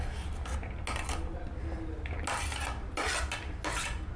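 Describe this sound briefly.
Metal spoon scraping and tapping on a plastic plate and bowl as chopped onion, tomato, coriander and green chilli are pushed into the bowl.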